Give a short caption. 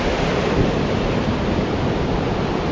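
Ocean surf breaking and washing up a sandy beach in a steady hiss, with wind rumbling on the microphone.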